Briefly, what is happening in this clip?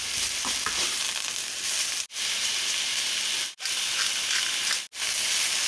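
Mushrooms, and later spinach, sizzling in hot oil in a frying pan on high heat while being stirred with a wooden spatula.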